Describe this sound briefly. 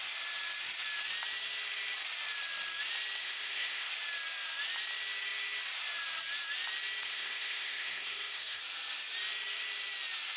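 Skilsaw table saw running and ripping plywood into small squares.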